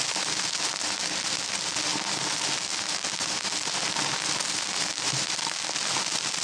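Vinyl record surface noise on a turntable: a faint, steady hiss with frequent scattered crackles and pops.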